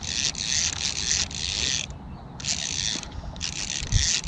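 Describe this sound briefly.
Spinning reel being cranked in repeated short spells with brief pauses between them as a lure is retrieved, its gears running close to the microphone.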